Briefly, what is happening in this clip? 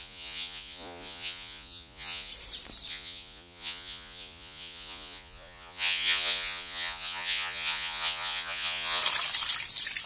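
Water poured from a plastic jug splashing into a steel bowl of raw pork pieces as the meat is washed by hand. It comes in three long stretches, with quieter spells of wet handling between.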